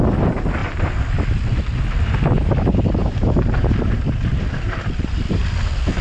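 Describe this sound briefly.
Wind buffeting a handlebar-mounted action camera's microphone as a mountain bike descends a gravel trail at speed, with tyre crunch and frequent knocks and rattles from the bike over bumps.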